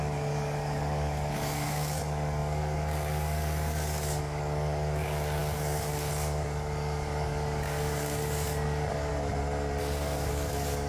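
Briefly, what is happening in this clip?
An engine running steadily.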